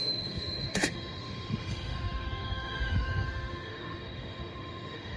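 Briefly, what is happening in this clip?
Double-stack intermodal freight cars rolling slowly through a curve, their wheels squealing against the rail in several high, steady tones that come and go over a low rumble.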